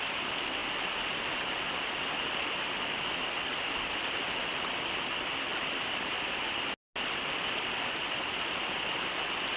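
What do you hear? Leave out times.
Steady rushing of river water, an even wash of noise with no splashes standing out.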